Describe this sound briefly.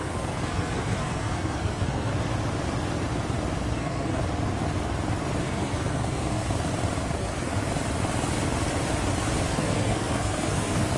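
Steady rush of surf and breaking waves mixed with the running of fishing boats' diesel engines working hard through the breakers.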